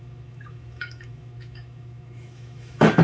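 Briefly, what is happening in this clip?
Rice wine poured from a glass bottle into a small glass, with a few faint clinks and drips.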